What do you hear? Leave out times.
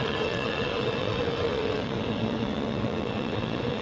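Steady whirring of shop machinery running.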